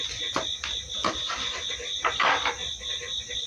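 Crickets chirping steadily in the background, with a few soft clicks and a brief rustling burst about halfway through as a deck of oracle cards is handled.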